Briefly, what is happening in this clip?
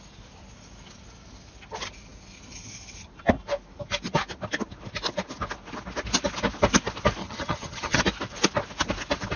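Hands squeezing and poking slime, giving irregular sticky clicks and little pops.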